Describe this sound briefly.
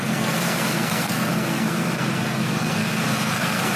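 Mini Rio radio-controlled boat's small electric motor running steadily as it speeds across the lake, a constant low hum.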